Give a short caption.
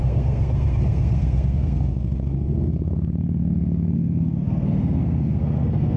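Touring motorcycle riding in city traffic, heard from a camera on its fairing: a steady engine note with road and wind noise.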